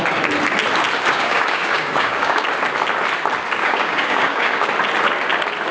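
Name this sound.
applause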